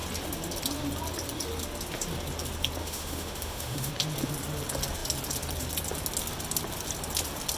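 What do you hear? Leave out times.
Steady, rain-like hiss of the Staubbach waterfall's falling water and spray, with many scattered drip-like taps.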